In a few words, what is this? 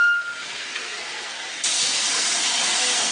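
steam locomotive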